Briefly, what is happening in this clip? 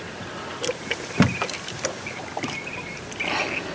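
Scattered knocks and clicks of someone moving about an aluminium deck boat and handling a fishing rod.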